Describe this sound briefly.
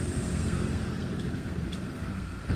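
A motor vehicle passing close by.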